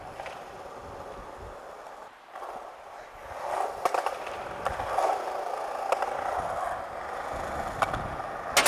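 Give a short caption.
Skateboard wheels rolling on smooth concrete as the board is pushed along, a steady rolling hiss broken by small clicks and knocks.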